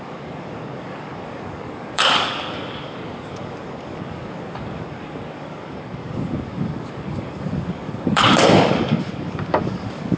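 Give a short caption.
Baseball bat hitting pitched balls in batting practice.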